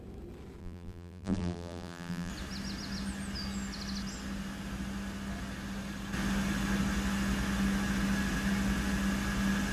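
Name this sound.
electric motor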